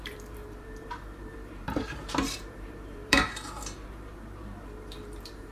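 Stainless steel ladle clinking and knocking against dishware while miso broth is ladled over noodles, a few clattering strikes with the loudest about three seconds in.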